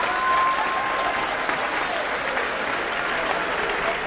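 Theatre audience applauding steadily after a punchline.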